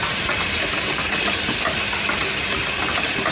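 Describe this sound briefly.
Automatic soft-close hinge assembly machine running: a steady clatter of many small metal clicks and knocks over a constant air hiss from its pneumatic cylinders.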